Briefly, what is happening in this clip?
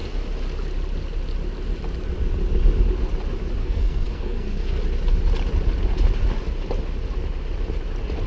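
Ford Ranger T6 wading through a shallow river: water rushing and splashing against the front of the truck over the low rumble of its engine.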